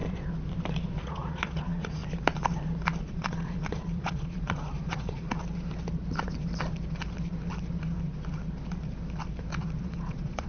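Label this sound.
playing cards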